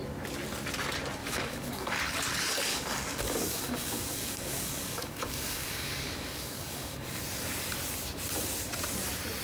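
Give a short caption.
Rustling of the paper-backed HeatnBond Lite fusible web as it is handled and laid on fabric.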